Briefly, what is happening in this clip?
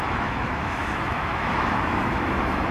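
Jet airliner engine noise.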